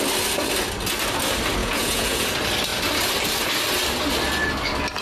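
White sheet-metal live-catch cat trap rattling and clattering as it is handled, a dense, irregular jumble of metallic clicks.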